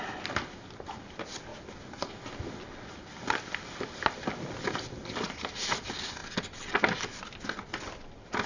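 Paper letters rustling and crinkling in a man's hands as he sorts through and unfolds them, in many short scattered bursts.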